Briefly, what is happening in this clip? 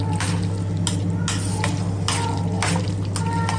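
Metal spoon scraping and clinking against a stainless-steel bowl as mango salsa is stirred and mixed, many quick irregular clicks throughout, over a steady low hum.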